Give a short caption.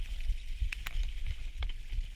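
Bicycle ridden fast over a rutted snow-and-dirt trail: a steady low rumble of tyres on rough snow and wind buffeting the handlebar-mounted microphone.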